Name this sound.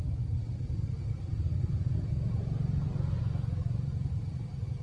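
rumble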